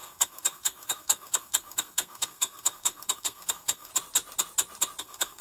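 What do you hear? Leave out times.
Stuart 5A model steam engine running steadily.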